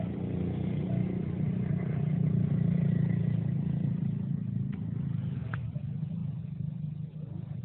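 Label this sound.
engine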